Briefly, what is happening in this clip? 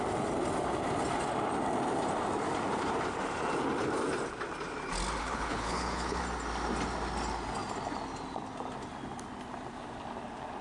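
M932A2 6x6 military tractor truck's Cummins 6CTA8.3 turbodiesel running as the truck drives over gravel, with tyre noise on the gravel.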